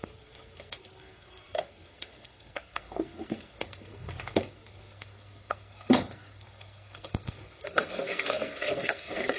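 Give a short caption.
Metal spoon clinking and scraping in an aluminium pot of tempering (oil with mustard seeds, green chillies and salt) on a gas stove, with oil sizzling underneath.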